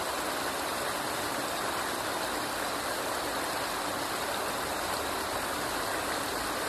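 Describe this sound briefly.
Fast-flowing stream water rushing over shallow rapids: a steady, unbroken rush of water.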